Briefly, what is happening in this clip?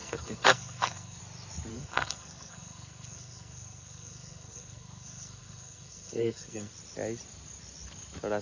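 Insects chirping steadily in a high, evenly pulsing drone, over a faint low hum, with a few brief voices and clicks.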